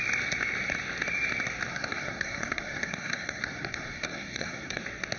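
Audience applause dying away: a dense patter of hand claps thinning to scattered single claps and getting quieter. A high held tone sounds over it for the first couple of seconds.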